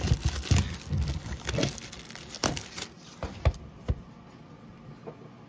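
Plastic shrink wrap crinkling and tearing as a sealed trading-card hobby box is unwrapped, with the cardboard box knocking in gloved hands. It stops about three and a half seconds in after a couple of sharp knocks as the box is set down, leaving a low steady hiss.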